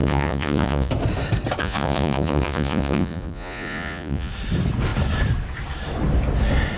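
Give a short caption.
Wind buffeting the microphone over water lapping at a small fishing boat's hull.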